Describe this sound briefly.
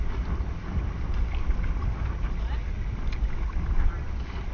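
Raft paddles dipping and splashing in the river as a crew paddles an inflatable raft, with wind buffeting the microphone throughout.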